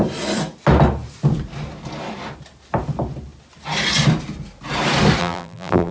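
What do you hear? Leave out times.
A wooden box with a bar clamp fixed to it is handled on a wooden workbench: wood knocks on wood several times.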